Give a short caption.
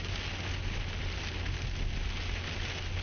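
Heavy rain pelting the windshield and roof of a moving car, a dense steady patter heard from inside the cabin, over a constant low rumble of the car on the road.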